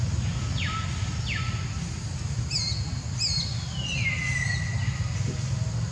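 Birds calling: several short down-slurred chirps and one longer falling whistle in the middle. Under them runs a steady low rumble of background noise.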